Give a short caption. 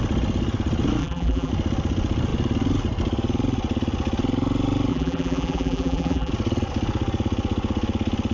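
Husqvarna FE350 single-cylinder four-stroke dirt bike engine running as it is ridden off-road, its revs rising and falling over and over with the throttle.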